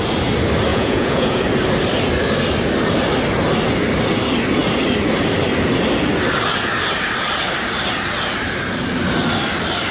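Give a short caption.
Freight train's container wagons rolling past close by: loud, steady wheel and rail noise with faint regular clicks.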